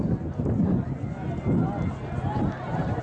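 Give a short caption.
Indistinct shouts and calls from spectators and coaches urging on the runners, over a steady low background noise.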